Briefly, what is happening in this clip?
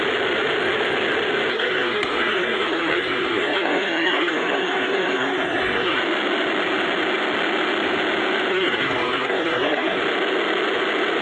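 A 1:16 radio-controlled Tiger I tank model driving, its drive motors, gearboxes and tracks running as a steady mechanical noise.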